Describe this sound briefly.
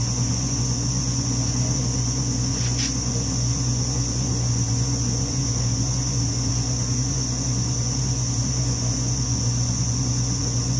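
Steady mechanical hum of a Dimension RxL clinical chemistry analyzer standing powered on, its fans and internal motors running, with a low drone and a thin high whine and a couple of faint ticks.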